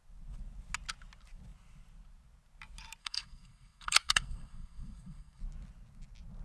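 Wind buffeting the microphone, with a few sharp metallic clicks from a Browning A-Bolt bolt-action rifle being loaded: a cartridge going into the action and the bolt being worked, the loudest clicks about four seconds in.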